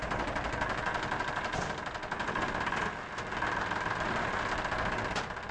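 Tractor engine sound running steadily with a fast, even knocking rattle, and a sharp click about five seconds in.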